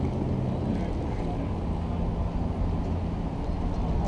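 A steady, low engine drone with wind noise on the microphone.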